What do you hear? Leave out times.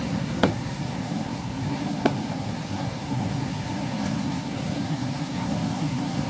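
Chicken fillet and asparagus sizzling steadily in a wok over a low hum, with a few sharp knocks of a wooden spatula against the pan.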